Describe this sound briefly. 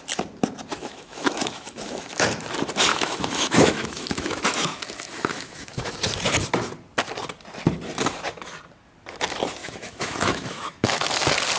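Brown paper wrapping and a cardboard box being handled and opened: irregular crinkling, rustling and crackling.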